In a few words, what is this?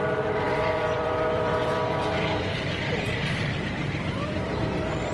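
train horn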